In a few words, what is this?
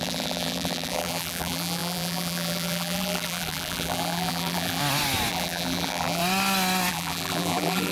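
chainsaw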